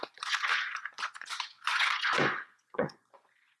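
Rustling and light clicks of a plastic ballpoint pen being picked up and handled close to the microphone, in a few irregular bursts.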